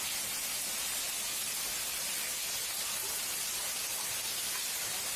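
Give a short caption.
Heavy monsoon rain falling, heard as a steady, even hiss.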